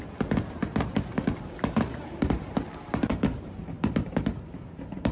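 Aerial fireworks bursting overhead: a dense, irregular run of sharp bangs and crackles, thinning briefly near the end before more bangs.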